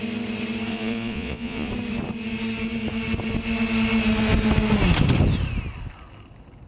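Quadcopter's Sunnysky brushless motors and 9-inch propellers humming at a steady pitch and growing louder as it comes down low. Then the pitch falls and the hum winds down and stops about five and a half seconds in as the quad lands and its motors spin down.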